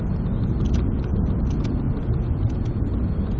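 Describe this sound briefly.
Scandi-ground PLSK1 bushcraft knife shaving curls down a stick of sound, unrotten wood to make a feather stick.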